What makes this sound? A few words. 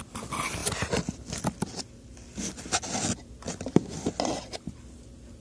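handling noise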